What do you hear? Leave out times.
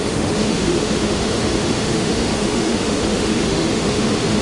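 Steady whirring hum of a New York City Subway 4 train standing at the platform with its doors open, its onboard equipment and ventilation running.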